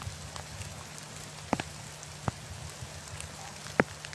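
Wind and handling noise on an outdoor camera microphone: a low rumble under a crackling hiss, with three sharp clicks, the loudest near the end.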